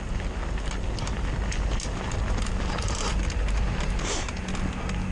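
Mountain bike rolling over a loose gravel trail: tyres crunching on stones, with clicks and rattles from the bike and a low wind rumble on the microphone. Two longer hissing scrapes of gravel come about three and four seconds in.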